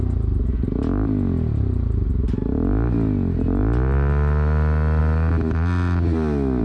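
Bajaj Pulsar NS200's single-cylinder engine, breathing through an aftermarket R9 racing exhaust, revved while standing. It gives three quick throttle blips, then a longer rev held high for a couple of seconds that drops back to idle near the end.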